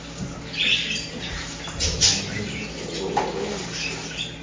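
Metal ice cream scoop scraping vanilla ice cream out of a cardboard carton, with light knocks and a few short squeaks.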